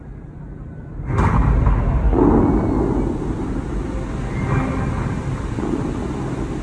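Dubai Fountain's water jets firing about a second in: a sudden loud rush of water that carries on as a steady, dense spray noise with a low rumble.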